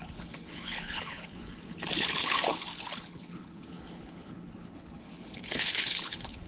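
Hooked ladyfish thrashing and splashing at the water's surface as it is reeled in: two splashes about three and a half seconds apart.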